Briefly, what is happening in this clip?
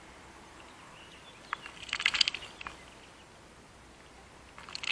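Domestic hens calling and clucking.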